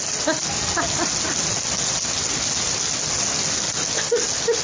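Heavy rain pouring down onto a swimming pool and its deck, a steady hiss. A few short faint calls come through about a second in and again near the end.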